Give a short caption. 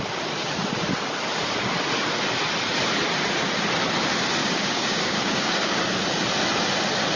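Ocean surf breaking on a rocky shore, mixed with wind through grass and trees.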